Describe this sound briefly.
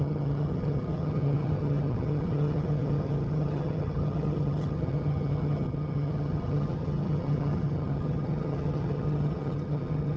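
Steady cabin roar of an Embraer 190 in flight, heard from a window seat beside the wing. The deep rumble of its GE CF34-10E turbofan engines and the rush of air carry a few steady engine tones above them.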